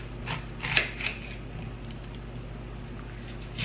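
A kitchen knife cutting lemons in half on a granite countertop: a few short cuts and knocks of the blade, the sharpest about a second in, over a steady low hum.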